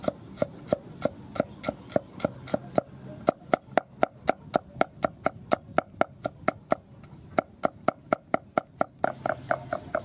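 Cleaver chopping garlic cloves on a thick round wooden chopping board: a steady run of sharp knocks of the blade on the wood, about three a second, with a brief pause about two-thirds through.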